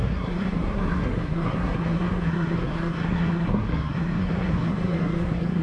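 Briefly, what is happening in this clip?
A vehicle's engine running steadily while on the move, with wind buffeting the microphone.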